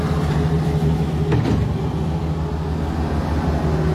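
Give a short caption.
A vehicle's engine running steadily.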